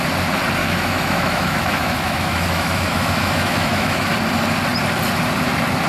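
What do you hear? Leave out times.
Heavy earthmoving machine's diesel engine running steadily.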